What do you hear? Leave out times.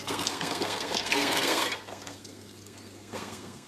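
Frying pans on the stove: onions and breadcrumbs toasting in oil, crackling and sizzling, with scraping and small clatters as the pans are handled.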